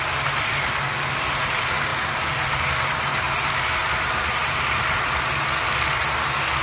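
HO scale model coal cars rolling past on the track: a steady rolling hiss and fine clatter of small metal wheels on the rails, over a low hum.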